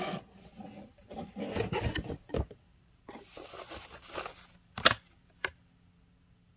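Shredded paper filler and cardboard rustling in several stretches as hands dig through a gift box and lift out a paper card, with a sharp tap about five seconds in and a smaller one just after.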